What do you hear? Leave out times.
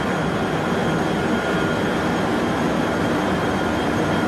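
Paper-making machine running in a mill hall: a steady industrial roar that does not change, with a few steady high whining tones over it.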